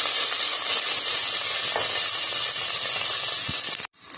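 Chopped small onions and green chillies sizzling in hot oil with mustard seeds in a pressure cooker, stirred with a wooden spatula. The sizzling cuts off abruptly about four seconds in and comes back quieter.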